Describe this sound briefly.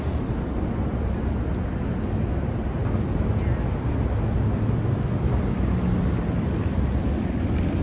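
Downtown street ambience: a steady rumble of road traffic.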